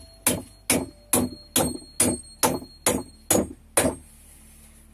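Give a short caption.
Hammer driving nails into the wooden supports of a plank bench.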